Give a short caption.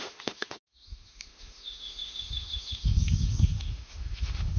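Small birds twittering in rapid series of high chirps, with crunching footsteps on dry leaf litter.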